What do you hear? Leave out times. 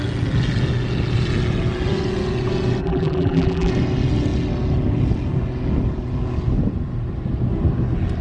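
Single-engine aerobatic propeller biplane on a low pass.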